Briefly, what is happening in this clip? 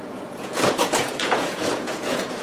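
Crinkling and rustling of a plastic tortilla chip bag being handled.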